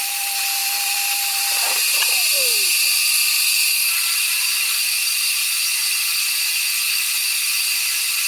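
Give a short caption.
Deckel FP1 milling machine running, its vertical-head end mill cutting a 12 mm wide, 2 mm deep slot in the steel mounting plate with a steady hiss.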